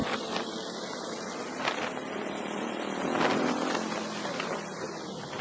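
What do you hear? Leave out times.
Motorcycle engine revving.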